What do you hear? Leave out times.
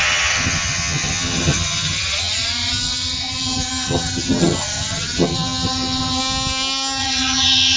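A Cox PeeWee .020 glow engine, a tiny two-stroke, running at a high-pitched buzz.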